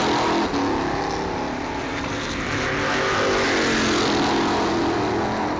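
Stock Car Brasil race cars' V8 engines at high revs passing the fence during practice. The engine note falls away after a loud pass near the start, then rises again as more cars approach and falls as they go by about three and a half to four and a half seconds in.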